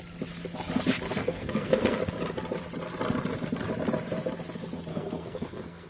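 Sand being scooped and scraped by hand around a toy tractor and its loaded trolley: irregular gritty scrapes and small clicks over a steady low hum, thinning out near the end.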